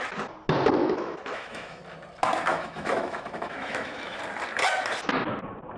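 Skateboard on a concrete floor: wheels rolling, broken by sharp clacks of the board popping and landing. The loudest clack comes about half a second in, another about two seconds in, and a cluster near the end.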